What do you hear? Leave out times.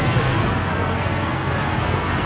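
Steady outdoor background noise with a low hum, like road traffic going by.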